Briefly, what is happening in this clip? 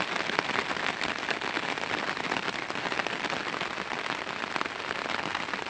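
Steady rain falling on a surface: a dense, even hiss made up of many small ticks of drops.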